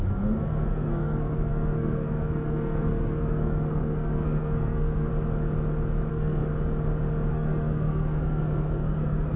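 Toyota Tacoma's V6 engine droning steadily in the cab under tow, with road and tyre noise. The engine note rises briefly about half a second in, then holds one steady pitch.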